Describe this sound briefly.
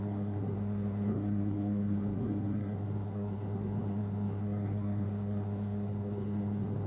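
Bombardier Q400's Pratt & Whitney PW150A turboprops and six-bladed propellers heard from inside the cabin while climbing after takeoff: a loud, steady low drone with a strong propeller hum.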